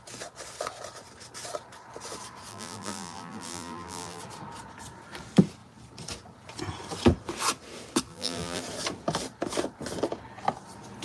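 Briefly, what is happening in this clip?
Paintbrush scraping and dabbing acrylic paint in a plastic tray, with scattered light clicks and knocks of paint jars and lids being handled on the table.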